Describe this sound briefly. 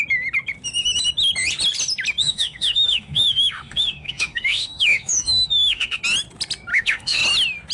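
Oriental magpie-robin (kacer) singing loudly and without pause: a fast, varied stream of whistled and sweeping notes with harsh chattering notes mixed in.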